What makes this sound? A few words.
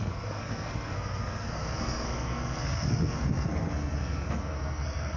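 diesel locomotive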